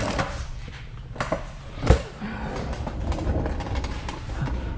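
Handling noise of a camera being moved under a car: rustling and scraping with a few sharp knocks, the loudest about two seconds in, over a low steady hum.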